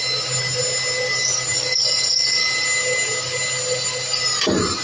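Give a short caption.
Power drill running against the timber patio post.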